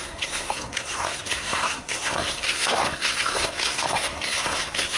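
A hiker wading through water flooding the trail, his feet sloshing and splashing step after step in a run of irregular strokes.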